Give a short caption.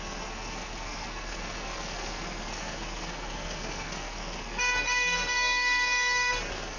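Truck engine running steadily, heard from inside the cab. Over it a vehicle horn sounds one steady note.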